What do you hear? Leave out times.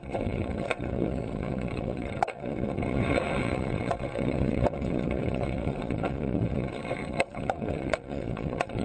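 Rushing wind noise on the handlebar-mounted microphone while a trail-a-bike rolls along. Through it come frequent uneven clicks and knocks from the bike rattling over the path.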